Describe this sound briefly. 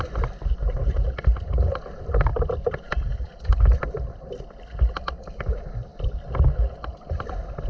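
Choppy bay water lapping and splashing against a kayak's hull, with many small irregular splashes and ticks over uneven gusts of low rumble.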